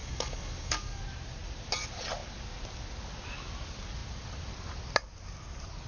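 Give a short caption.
Pork and sliced green tomatoes sizzling in a wok on a portable gas stove.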